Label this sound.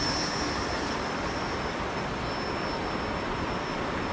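model airplane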